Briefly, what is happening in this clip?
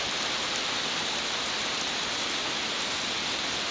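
Heavy downpour: a steady, dense hiss of rain falling hard, with no letting up.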